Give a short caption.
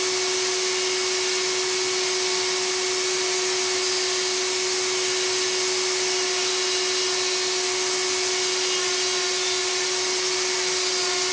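Table-mounted router running steadily at full speed with a strong, even whine, its 3 mm round-over bit rounding the edge of a wooden handle turned against it.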